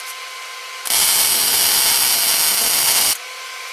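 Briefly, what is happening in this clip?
MIG welder arc crackling and sizzling on a steel bracket in two runs.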